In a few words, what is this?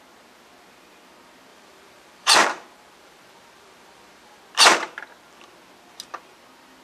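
airsoft rifle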